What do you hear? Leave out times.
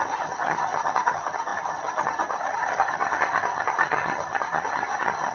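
Stone pestle worked rapidly against a stone mortar through hand sanitizer gel: a continuous fast grinding scrape of rock on rock.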